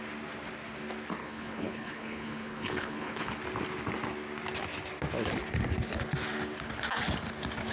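Handling noise from a cardboard box and the recording phone: scattered rustles, taps and knocks, busier from about five seconds in, over a steady low hum.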